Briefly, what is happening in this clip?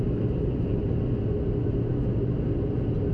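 Steady cockpit noise of a private jet in flight on approach.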